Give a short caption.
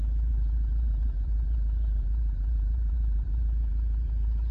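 A loud, steady low rumble that holds level throughout, with no distinct events.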